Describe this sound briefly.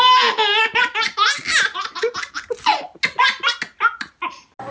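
A baby laughing hard in quick runs of squealing giggles, with a woman laughing along.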